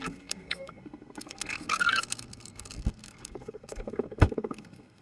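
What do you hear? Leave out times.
Hands working on a DIY guitar effect pedal at a desk.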